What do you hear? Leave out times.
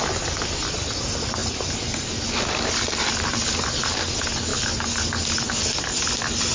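Aerosol spray paint can hissing as it is sprayed onto the steel side of a railcar.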